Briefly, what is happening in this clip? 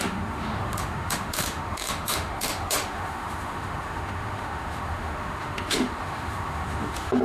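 Metal parts of a Bogen tripod head clicking and knocking as they are worked by hand and with a small tool.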